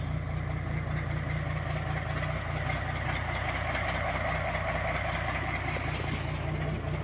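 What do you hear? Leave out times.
Bedford TL truck's diesel engine idling with no exhaust manifold fitted, running straight out of the open exhaust ports with a fast, even clatter.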